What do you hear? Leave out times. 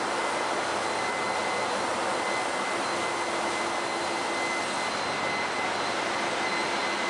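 Ship's engine room machinery running: a loud, unchanging machinery noise with a few high, steady whining tones through it.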